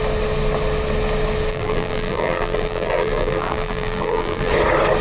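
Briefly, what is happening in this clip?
Onions frying with a faint sizzle in an aluminium pressure cooker.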